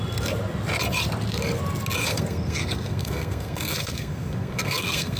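Scraping and scratching in garden soil, a series of irregular strokes: the soil around the base of a hibiscus being loosened by light hoeing.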